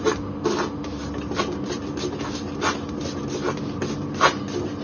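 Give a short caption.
A metal spoon scraping and stirring ethanol-wetted powder in a stainless steel pot, in short irregular strokes. A faint steady hum runs underneath.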